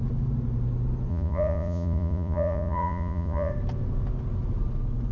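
A dog barks three times, about a second apart, over the steady low rumble of the pickup truck's engine and tyres, heard from inside the cab.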